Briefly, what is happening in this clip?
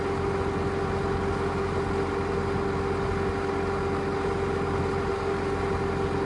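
Tracked skid steer's diesel engine running steadily, powering a hydraulic rock drill attachment as it drills into the ground, with a constant whine over the engine noise.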